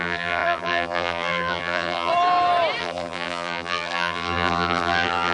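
Several voices shouting and calling out over one another from players, coaches and spectators at a lacrosse game, with the loudest shout about halfway through.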